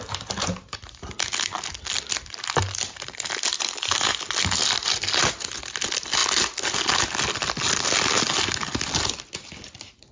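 Foil wrapper of a baseball card wax pack crinkling and tearing as it is ripped open by hand, a continuous run of crackles.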